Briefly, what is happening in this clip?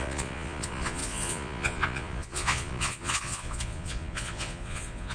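Irregular light clicks and taps of small objects being picked up and handled on a hard tabletop, over a low steady hum.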